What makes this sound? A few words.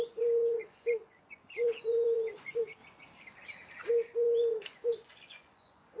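dove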